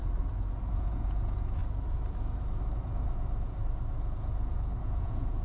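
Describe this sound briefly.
Semi-truck tractor's diesel engine running at low speed, a steady low rumble heard inside the cab.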